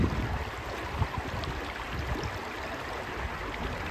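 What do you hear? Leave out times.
Shallow rocky stream babbling over stones and small riffles: a steady, even rush of running water.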